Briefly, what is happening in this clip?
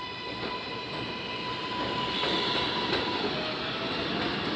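R188 subway train pulling out of the station.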